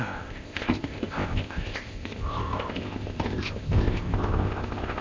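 Giant Reign 29 mountain bike riding downhill over rough, rocky singletrack: a steady rumble of tyres on dirt, broken by frequent irregular clicks and knocks from the bike rattling over rocks.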